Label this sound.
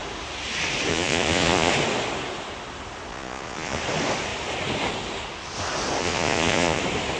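ocean waves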